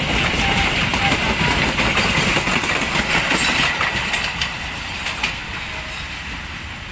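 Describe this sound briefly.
Indonesian passenger train's coaches rolling past close by, wheels clacking rhythmically over the track and points.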